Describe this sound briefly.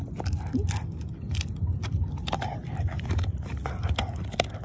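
A pit-bull-type dog gnawing on a white dental chew bone held in a hand: irregular crunching and teeth scraping.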